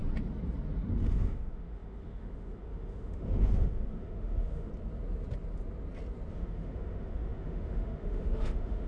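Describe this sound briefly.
Steady road and tyre noise with engine drone heard from inside a Kia car cruising at about 80 km/h.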